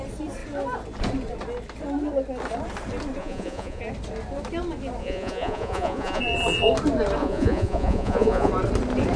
Gent, België - Tramway ride into the old city
Tram ride in the heart of the old city of Ghent. The vehicle is crowded. Very difficult to record (I had to do it three times) because of a good amount of infrabass. However, the route is interesting considering that the vehicle has difficulty with tight curves. Journey from Gravensteen to Van Nassaustraat.
Gent, Belgium, 16 February, 18:45